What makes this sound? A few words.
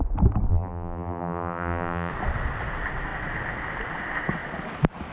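water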